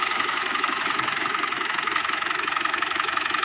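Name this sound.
tractor engine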